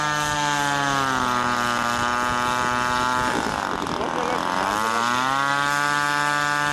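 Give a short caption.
Radio-controlled model tow plane's engine and propeller droning steadily.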